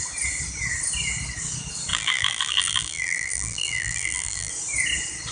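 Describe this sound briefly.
Night chorus of crickets and other insects: a steady high-pitched buzzing.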